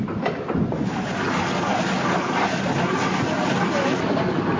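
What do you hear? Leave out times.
Passenger boat's engine running steadily, heard from the open deck, with wind on the microphone.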